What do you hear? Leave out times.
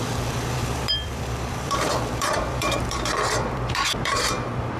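Metal spatula scraping and clinking against a stainless steel pan as stir-fried water spinach is stirred and scooped out, with the pan's sizzle dying down now that the burner is off.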